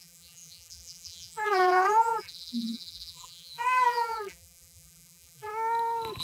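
A black domestic cat meows three times with a rat in its mouth. The meows are about two seconds apart and each lasts under a second, wavering in pitch.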